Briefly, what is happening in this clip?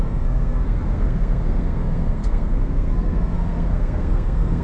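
Semi truck cruising at highway speed on a wet, snowy road, heard from inside the cab: steady engine and road noise.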